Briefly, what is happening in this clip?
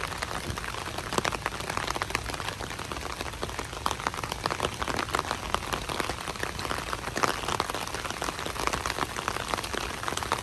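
Light rain falling, a steady dense patter of drops.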